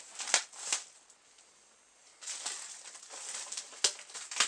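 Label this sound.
plastic wrap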